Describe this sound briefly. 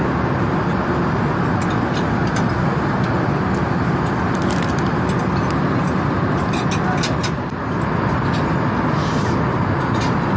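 Steady cabin noise of an Airbus A380 in flight, a low even rush, with scattered light clinks of cutlery on dishes.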